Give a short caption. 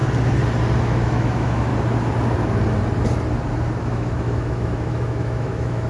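Steady low background hum with a noisy wash over it, unchanging throughout.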